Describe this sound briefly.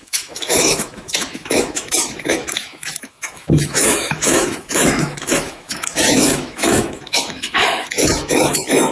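Two people slurping and chewing noodles from bowls of soup, in quick, irregular wet slurps and mouth noises.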